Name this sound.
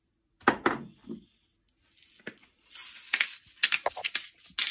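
spice grinder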